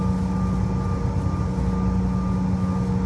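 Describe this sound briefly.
Aircraft engines heard from inside the passenger cabin: a steady drone with a constant hum over rushing noise.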